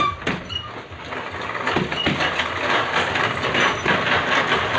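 Compact manual treadmill being walked on: the belt and deck clatter and squeak in a quick rhythm of footfalls, about three a second, growing louder from about two seconds in.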